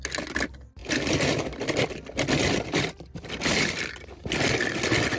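Die-cast toy cars scraping and clattering against each other and the sides of a plastic tub. The noise starts loud less than half a second in and goes on in uneven bursts.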